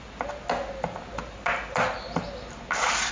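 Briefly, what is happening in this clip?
Objects being handled and set down on a wooden work surface.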